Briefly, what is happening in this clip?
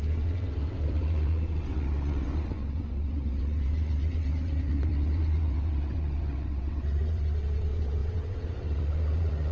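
1988 C30 wrecker truck's engine heard from inside the cab while driving: a loud, heavy low rumble, the engine note rising as it pulls through each gear and dropping at each shift.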